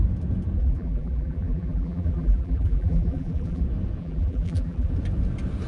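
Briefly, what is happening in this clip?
Steady low road and engine rumble heard from inside the cabin of a 1999 Ford Taurus driving along.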